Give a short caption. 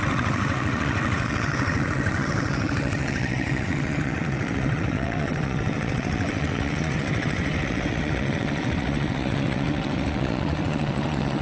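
Single-cylinder diesel engine of a two-wheel walking tractor running steadily under load as it drags a levelling board through a flooded rice paddy.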